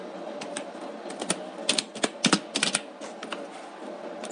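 Computer keyboard typing: a dozen or so key clicks in uneven runs, thickest about two to three seconds in, with a faint steady hum underneath.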